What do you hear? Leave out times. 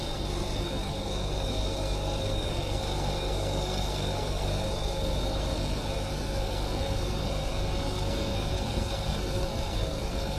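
A 2021 Ural Gear Up sidecar motorcycle's air-cooled boxer twin engine running steadily under way.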